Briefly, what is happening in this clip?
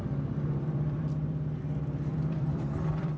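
Rally car's engine running steadily, heard from inside its stripped cabin as a loud, even drone while it moves slowly in traffic.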